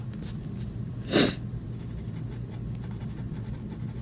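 Pen writing on paper, faint scratchy strokes, over a steady low background hum. About one and a half seconds in comes one short, sharp sniff, the loudest sound here.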